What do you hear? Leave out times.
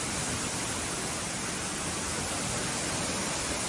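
Steady rush of flowing, splashing water, a loud even hiss.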